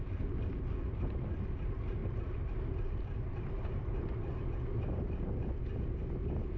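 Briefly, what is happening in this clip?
Wind rushing over an action camera's microphone on a moving bicycle, with a steady hum from the tyres and drivetrain rolling along the paved path.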